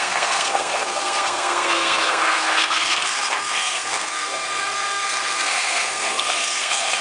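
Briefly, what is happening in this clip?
Ryobi 1600 PSI electric pressure washer running with a steady motor whine and the hiss of its water jet spraying a car's bodywork.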